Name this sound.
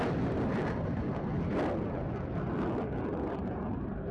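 jet engine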